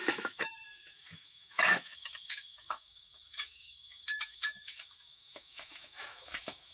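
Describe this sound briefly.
Steady high chirring of crickets and other night insects, with scattered sharp clicks and knocks throughout.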